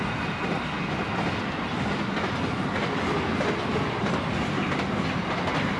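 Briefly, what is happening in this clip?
Container wagons of a long intermodal freight train rolling past: a steady rumble of steel wheels on the rails, with scattered clicks from the wheels.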